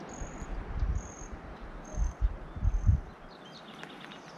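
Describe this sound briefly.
Outdoor nature ambience.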